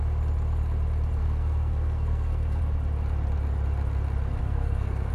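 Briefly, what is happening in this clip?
Cessna 172's piston engine running at low taxi power, a steady low drone heard from inside the cabin.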